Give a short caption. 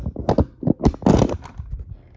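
Handling noise on the recording phone as it is picked up and moved.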